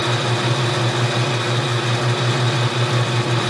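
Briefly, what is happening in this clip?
Shopmaster Eldorado Bridgemill lathe running, turning down a 1¼-inch mild steel rod on a first cutting pass. A steady mechanical whir runs throughout.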